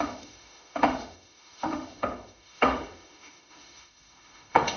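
Hands tossing and squeezing shredded raw vegetables, purple cabbage and carrot, in a ceramic bowl. The vegetables rustle in short bursts about once a second, with a pause of over a second midway.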